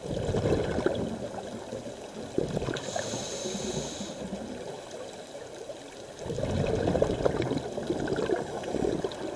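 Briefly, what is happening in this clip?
Scuba diver breathing underwater through a regulator.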